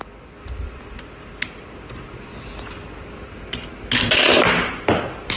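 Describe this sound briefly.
Hard plastic model-kit parts clicking and tapping as they are handled and fitted together: scattered small clicks.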